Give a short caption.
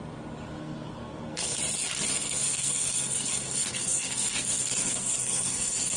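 Electric arc welding on steel channel: the steady crackling sizzle of the arc in long runs.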